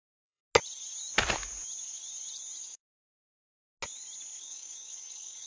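Savanna nature ambience of a steady insect hiss with small birds chirping, heard in two stretches of about two seconds that each begin with a click and cut off abruptly, with a thump about a second in.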